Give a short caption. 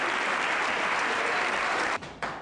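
Theatre audience applauding in a dense, even wash of clapping.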